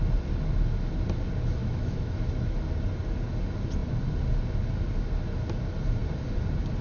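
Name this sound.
car interior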